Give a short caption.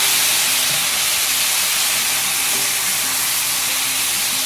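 White mushrooms frying in butter and olive oil, sizzling loudly right after a splash of white cooking wine hits the hot pan. The sizzle eases off slowly as the wine cooks off.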